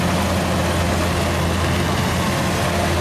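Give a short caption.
Kubota DC93 rice combine harvester's diesel engine and machinery running steadily under load as it cuts and threshes rice.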